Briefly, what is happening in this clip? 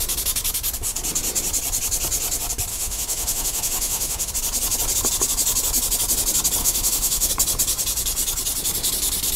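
A drawing tool shading charcoal on sketchbook paper: quick, scratchy back-and-forth strokes that run on almost continuously.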